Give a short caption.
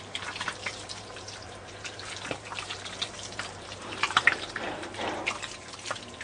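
Water dripping, single drops falling at irregular intervals with quiet between them.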